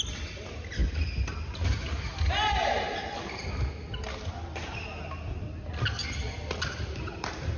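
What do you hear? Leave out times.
Badminton rally in a large hall.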